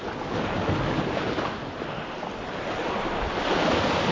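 Ocean waves washing in on a rocky shore, a rushing wash that swells louder toward the end, with wind buffeting the microphone.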